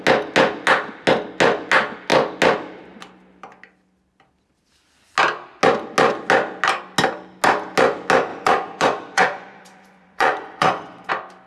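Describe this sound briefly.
Hammer blows on a screwdriver chiselling old body filler off a Honda CBR 919RR's dented steel fuel tank.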